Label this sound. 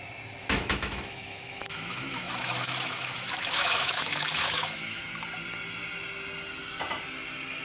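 beans pouring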